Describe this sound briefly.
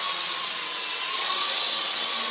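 WLtoys V912 electric RC helicopter hovering: the steady high whine of its electric main and tail motors and spinning rotor. The pitch rises and falls a little, again and again.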